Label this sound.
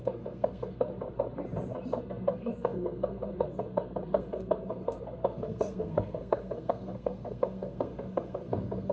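heart monitor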